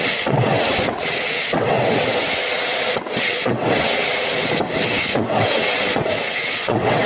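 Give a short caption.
Jet go-kart's pulsejet engine running with a loud, ragged roar broken by many brief drop-outs.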